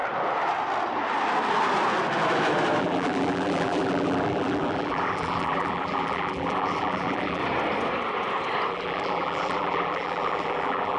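Jet roar from four Blue Angels F/A-18 Hornets, with General Electric F404 turbofans, flying past in formation. The roar is loudest about three seconds in and falls in pitch as the formation passes, then carries on with a steady high tone in it.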